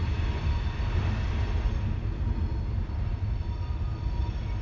Praha, Zizkov, freight train - train in the distance
23 June 2011